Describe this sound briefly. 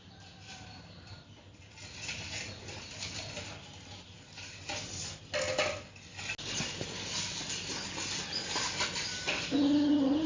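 Clear plastic bag rustling and crinkling as cats tug at it.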